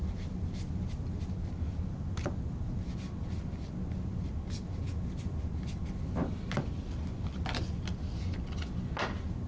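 A handful of trading cards being flipped through by hand: faint, scattered card clicks and slides over a steady low room hum. A few sharper clicks come about six and a half and seven and a half seconds in, and the loudest, a single tap, comes near the end as the stack is set down.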